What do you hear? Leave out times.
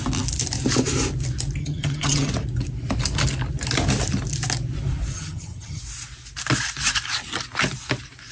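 Paper pages being handled and fitted together, with scattered rustles, crinkles and small taps.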